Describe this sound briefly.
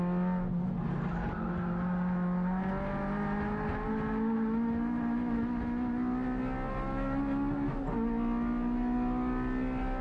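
K24-swapped Honda Civic's 2.4-litre inline-four heard from inside the stripped race car under hard track driving.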